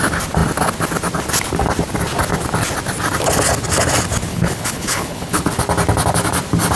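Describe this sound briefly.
Soft graphite pencil shading on sketching paper: a faint, continuous run of quick, irregular strokes of the lead across the page.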